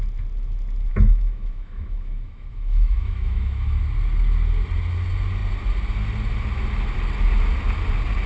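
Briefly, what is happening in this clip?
Wind and tyre noise from a pickup truck driving on pavement, picked up by a camera mounted low on the outside of the truck.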